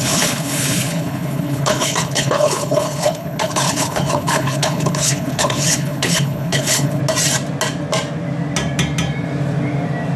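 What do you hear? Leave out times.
A metal spoon scrapes and clinks against a stainless steel bowl and pot as soaked rice is tipped into a pot of hot chicken broth.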